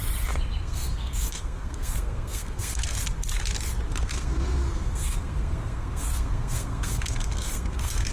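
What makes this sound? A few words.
spray can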